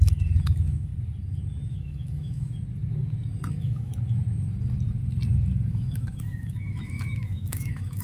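A cat chewing and crunching fried fish, heard as scattered sharp clicks and crunches over a low steady rumble. A bird chirps briefly about six and a half seconds in.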